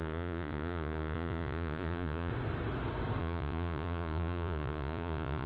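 Steady low rumble of a car driving, heard from inside the cabin: engine and road noise with no distinct events.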